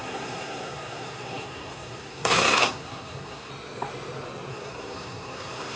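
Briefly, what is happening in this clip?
Hot-air rework station.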